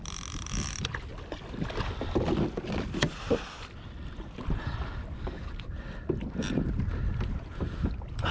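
Wind buffeting the microphone and water sloshing against a kayak hull, with scattered clicks and knocks from a large fishing reel and rod being worked while a tuna is fought beside the kayak. Short hissing bursts come about half a second in and near the end.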